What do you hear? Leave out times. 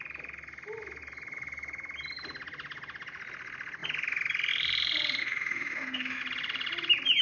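Male domestic canary singing: long rolling trills and tours, one after another.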